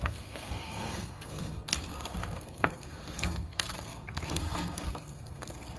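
Spoon stirring a thick, wet túró (curd cheese) filling in a bowl: soft squelching with irregular clicks and scrapes.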